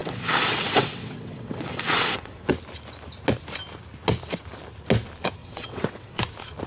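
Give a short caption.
A metal hand hoe chopping and scraping into dry, sandy soil. A few scraping sweeps come first.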